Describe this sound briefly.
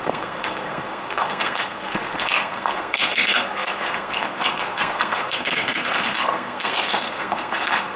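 Pencils and paintbrushes clattering on a wooden parquet floor as a hooded crow pulls them out of a fabric pencil case with its beak and drops them.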